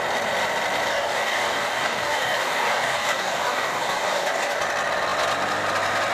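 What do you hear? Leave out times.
CRDi diesel engine idling with a steady, high-pitched whirring noise from its belt-driven pulleys, heard up close at the drive belt.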